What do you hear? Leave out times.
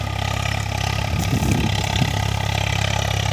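Swaraj 855 FE tractor's three-cylinder diesel engine running steadily under load, pulling a rotavator through the soil, and growing slowly louder as the tractor comes closer.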